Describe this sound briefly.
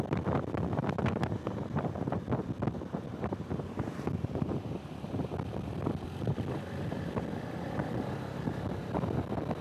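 Motorcycle being ridden at road speed: wind buffeting the microphone over the steady drone of the engine.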